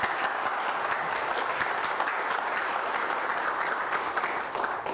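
Audience applauding, a dense, steady clapping that dies away near the end.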